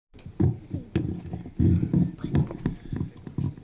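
Irregular knocks and bumps of handling noise from a handheld microphone, about a dozen uneven thuds over a few seconds.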